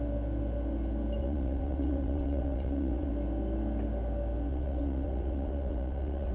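Steady low hum with faint wavering tones over it and a few faint ticks.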